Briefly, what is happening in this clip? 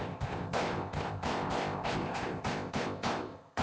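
Hammer driving nails into wooden floorboards.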